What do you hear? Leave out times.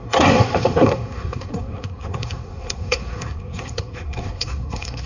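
Hands working on plastic electrical connectors and hoses in an engine bay: scattered small clicks and rattles.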